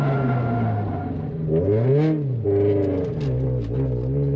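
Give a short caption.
Drift car's engine revving hard through a run, its pitch rising and falling over and over as the throttle is worked and gears change.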